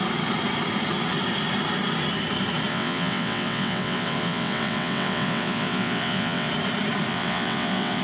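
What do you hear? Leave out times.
Pressurized copper-tank blowtorch burning with a steady roar as its flame singes the hair off a slaughtered goat's carcass.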